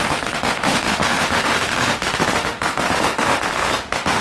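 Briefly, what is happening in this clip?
Firecrackers going off in a long, unbroken crackle of rapid bangs.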